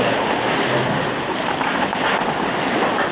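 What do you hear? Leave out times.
Cows pulling at and chewing silage hay in a feed bunk: rustling and crunching of hay over a steady background hiss.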